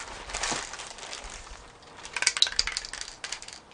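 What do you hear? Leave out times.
Aerosol can of primer spraying in many short hissing bursts over body filler.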